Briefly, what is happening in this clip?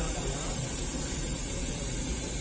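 Gas-fired rotating bread oven running with a steady, unbroken rush of burner noise.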